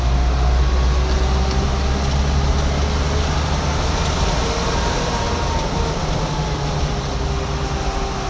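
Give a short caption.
Vehicle engine and road noise heard from inside the cabin while driving: a steady low rumble with a whine whose pitch slowly rises and falls several times as the engine speed changes.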